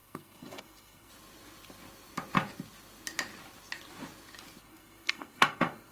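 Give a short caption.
Spatulas clicking and knocking against a ceramic cup and the ice cream rolls as the rolls are lifted and packed into the cup: scattered taps.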